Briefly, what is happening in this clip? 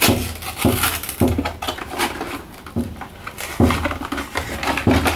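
Small cardboard Kinder Joy box being torn open and handled by hand: irregular crinkling and tearing of the packaging, a string of short sharp crackles at uneven intervals.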